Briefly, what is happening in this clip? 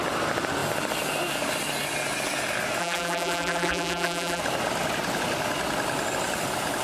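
Many small two-stroke moped engines running together as a long column of mopeds rides past, their buzzing pitches overlapping and rising and falling as riders throttle up.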